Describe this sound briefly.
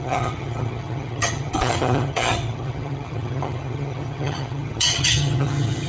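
Stainless steel pots, bowls and utensils clattering and clinking in bursts as they are handled and stacked at a dish station.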